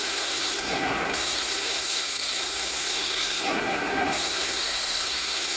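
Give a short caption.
Bowl gouge cutting a square bocote blank spinning on a wood lathe, roughing off its corners: a continuous rough scraping of steel on wood over the lathe's steady hum.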